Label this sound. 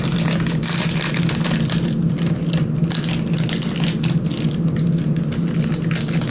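handling noise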